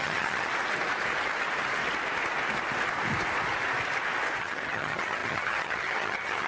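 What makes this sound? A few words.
applause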